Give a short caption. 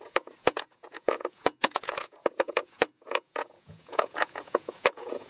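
Small forest axe with a new wooden handle chopping and splitting softwood blocks into sticks. A few separate strikes come first.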